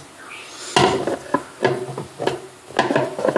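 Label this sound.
screwdriver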